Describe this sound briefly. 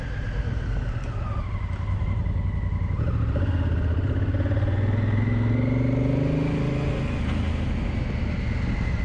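Honda CRF1000L Africa Twin's parallel-twin engine running as the motorcycle rides along, with a high whine over the engine note.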